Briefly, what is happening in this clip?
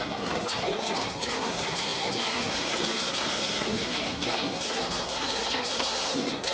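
Rusted metal roofing sheets and beams scraping and clattering as they are dragged over rubble and rough paving, a continuous grinding rattle with many small knocks.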